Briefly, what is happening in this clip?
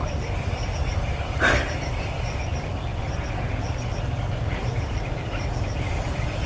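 Forest ambience.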